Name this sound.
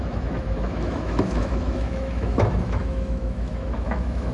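excavator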